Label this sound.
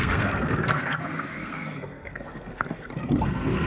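underwater water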